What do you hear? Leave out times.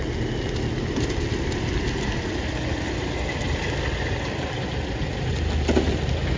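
Car engine running with a steady low rumble as a car pulls up along the street.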